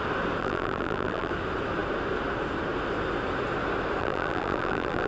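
Steady noise inside a Santiago Metro NS-2004 train: an even rumble and hiss with no separate knocks or tones.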